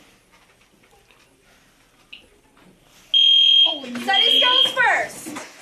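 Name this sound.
fire alarm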